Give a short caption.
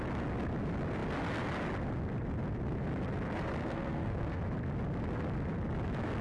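Steady, loud rush of airflow over the onboard camera's microphone on a 100-inch RC glider in unpowered flight, with no motor sound.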